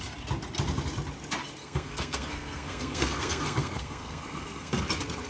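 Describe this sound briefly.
Garbage truck engine running steadily with a low rumble, with repeated clunks and bangs as its automated side-loading arm handles the wheeled carts.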